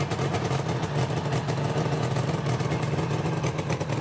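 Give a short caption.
Suzuki GT550 air-cooled two-stroke three-cylinder engine, just rebuilt after a dead crankshaft and right piston, idling steadily through Sugaya long mufflers. Its oil-pump cable is pulled by hand to send extra oil through the fresh engine.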